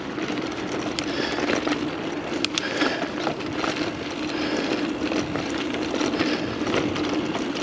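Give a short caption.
Mountain bike rolling along a dirt trail.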